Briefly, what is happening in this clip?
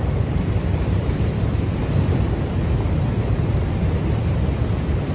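Niagara Falls' falling water roaring steadily, a constant deep rush of noise heaviest in the low end, without any breaks or changes.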